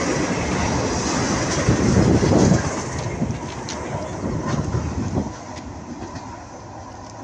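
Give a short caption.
Freight train rolling past close by: steady rumble and clatter of steel wheels on the rails.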